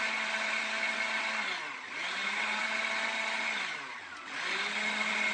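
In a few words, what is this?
blender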